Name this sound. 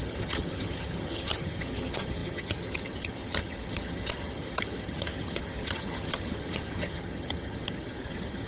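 mud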